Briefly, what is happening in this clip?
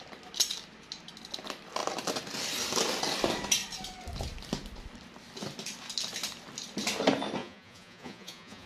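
Cardboard box wrapped in clear packing tape being handled and shifted on a table: irregular knocks, scrapes and crinkling.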